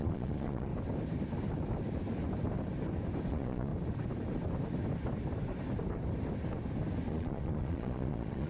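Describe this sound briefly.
Wind buffeting the microphone at the open window of a moving passenger train, mixed with the steady running noise of the train on the track.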